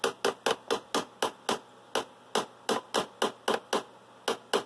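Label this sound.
hammer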